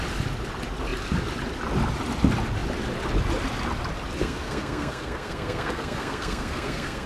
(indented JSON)
{
  "title": "river Mura, near Sladki Vrh, Slovenija - crossing the river, crossing the border",
  "date": "2015-06-03 19:10:00",
  "description": "crossing the river Mura with wooden raft, which is attached to the metal rope, raft moves with flow of the river",
  "latitude": "46.70",
  "longitude": "15.72",
  "altitude": "239",
  "timezone": "Europe/Ljubljana"
}